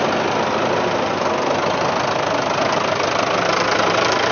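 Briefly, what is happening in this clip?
Vintage tractor engines running as a procession of tractors climbs a dirt track and passes close by one after another, a steady engine clatter that swells and eases a little as each tractor goes past.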